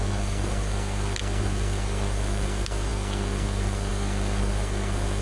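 Steady microphone hiss with a low electrical hum, and two faint clicks about one and two and a half seconds in.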